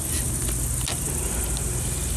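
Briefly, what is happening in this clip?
Fishing reel being cranked on a retrieve: faint small ticks.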